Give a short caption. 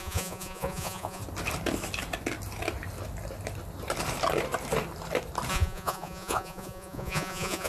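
Dogs chewing and crunching small treats close up: irregular crunches and clicks.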